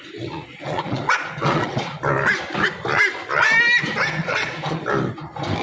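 A group of young pigs grunting and squealing as they jostle at a feed hopper, with many short high squeals coming thick from about a second in.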